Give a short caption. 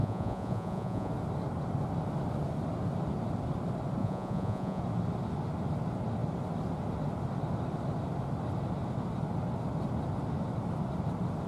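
Steady road noise from a car's tyres and engine, heard inside the cabin of the moving car.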